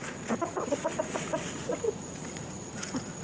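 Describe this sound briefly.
Chickens clucking softly.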